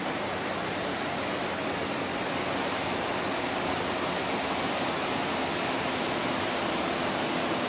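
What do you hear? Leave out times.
Ocean surf breaking on a beach: a continuous, even rushing noise with no pauses.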